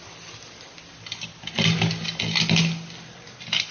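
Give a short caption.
Handling noise from the opened plastic epilator housing and its wiring.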